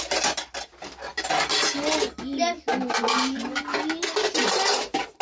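Dishes, pots and cutlery clattering and clinking: a busy run of sharp strokes.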